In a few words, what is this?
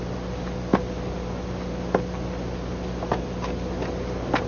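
clicks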